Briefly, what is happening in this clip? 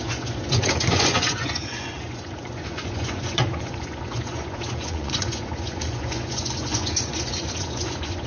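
Thick refried beans being worked and stirred in a pan on a gas stove as they start to heat, a wet squishing with a few sharp knocks of the utensil against the pan, over a steady low hum.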